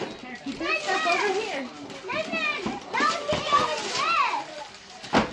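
Several young children chattering and calling out in high, excited voices over one another, with wrapping paper being torn and a sharp rip or knock about five seconds in.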